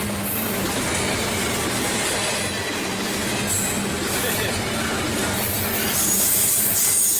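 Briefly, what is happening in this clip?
Intermodal freight train of double-stack container well cars rolling past: a continuous loud rumble and rattle of steel wheels on the rails, with high-pitched wheel squeal at times.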